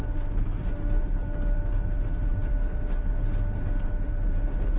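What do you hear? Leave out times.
Sany SY35U mini excavator running steadily while it works, its engine drone carrying several steady high tones, with scattered clicks throughout.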